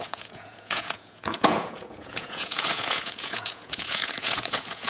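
Paper wrappers of Topps Allen & Ginter baseball card packs being handled and torn open, crinkling and crackling, with a few sharp crackles early on and a long, dense run of crinkling through the second half.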